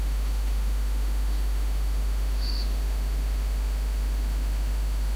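Low steady electrical hum with faint hiss on a silent phone line, and a single faint short high chirp about two seconds in.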